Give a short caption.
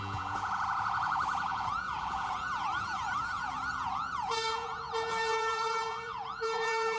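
Ambulance siren passing close by.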